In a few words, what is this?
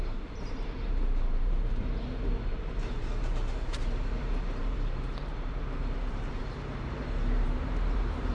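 street ambience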